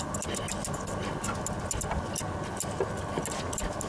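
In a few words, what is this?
basting brush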